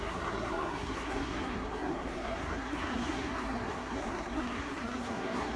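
Bell 429 GlobalRanger twin-engine helicopter climbing away after lift-off: loud, steady rotor noise with a steady whine that strengthens about one and a half seconds in.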